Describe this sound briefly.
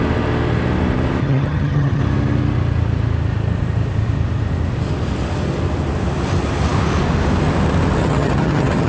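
Riding pillion on a motorcycle taxi in city traffic: the bike's engine running with wind and road rumble on the microphone.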